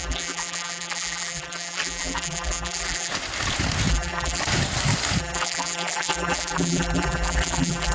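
Miniature horse trotting while pulling a two-wheeled cart over dry, rough ground: hoofbeats and the cart's wheels rolling and knocking. The sound grows louder from about three and a half seconds in as the cart comes close.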